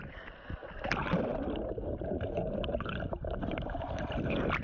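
Whitewater canoe capsizing: splashing, then muffled rushing and gurgling water heard from under the surface, with scattered small clicks and knocks. The sound drops away near the end.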